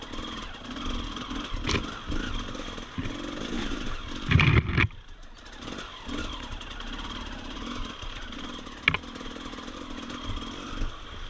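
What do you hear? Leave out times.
Dirt bike engine running under changing throttle, its pitch rising and falling.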